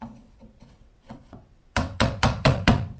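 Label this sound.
hammer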